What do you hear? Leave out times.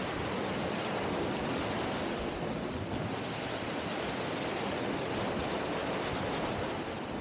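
Small Adriatic Sea waves washing up a sandy beach and drawing back.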